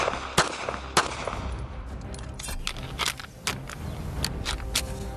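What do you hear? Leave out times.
Luger P08 pistol fired shot after shot.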